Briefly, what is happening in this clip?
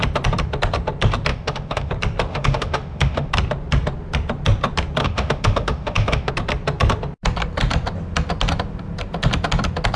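Computer keyboard typing.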